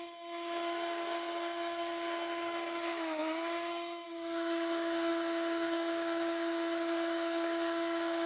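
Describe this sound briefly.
Milwaukee cordless drill spinning a small sanding drum against the powder-coated end of a motorcycle swing arm, sanding the powder coat off down to the metal.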